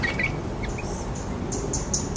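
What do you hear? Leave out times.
Red-vented bulbul fledgling calling with short, high chirps.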